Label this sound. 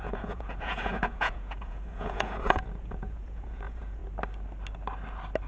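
rustling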